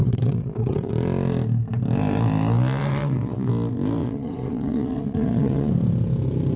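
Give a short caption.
Small single-cylinder 125cc Kawasaki Z125 motorcycle engine running and revving, its pitch rising and falling as the bike picks its way over rough, rocky dirt. Some clatter and scraping is mixed in.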